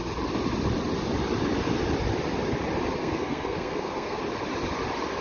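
Ocean surf breaking and washing up the beach, a steady rush of water noise, with wind rumbling on the microphone.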